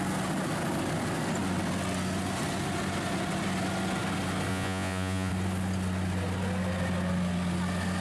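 Kubota DC-70 rice combine harvester's diesel engine running steadily while the machine cuts standing rice, a constant low hum.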